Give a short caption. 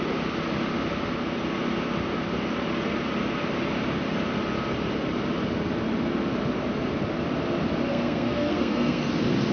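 Motorbike engine running steadily while riding through city street traffic.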